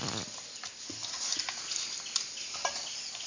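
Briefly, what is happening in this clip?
Hand mixing raw chicken leg pieces in a stainless steel bowl.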